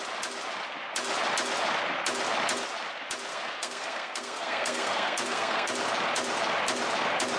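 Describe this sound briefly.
Arsenal SA RPK-5, a semi-automatic RPK-pattern rifle in 5.56 NATO, firing.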